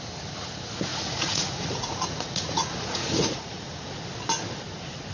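Scattered clinks and knocks of camping gear and cookware being set down and handled on the ground, the sharpest knock near the end, over a faint steady hiss.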